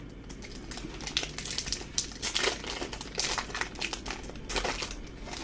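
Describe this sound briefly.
Foil wrapper of a Yu-Gi-Oh booster pack crinkling and tearing in the hands as the pack is opened and the cards are pulled out, an irregular run of crackles.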